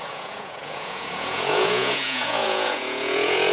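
Small mini bike engine revving as it is ridden, its note rising and falling with the throttle and growing louder about halfway through as the bike comes closer.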